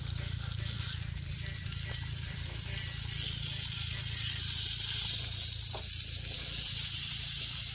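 Whole tilapia sizzling on a gas stove's grill plate, a steady hiss, with a low steady hum underneath.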